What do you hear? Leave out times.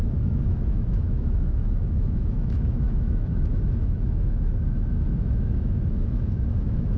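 Cabin noise inside an Airbus A380 accelerating down the runway for takeoff: a loud, steady, deep rumble from the engines at takeoff power and the rolling gear, with a faint engine whine that slowly rises in pitch as the jet gathers speed.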